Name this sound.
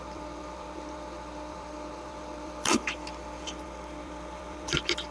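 wire stripping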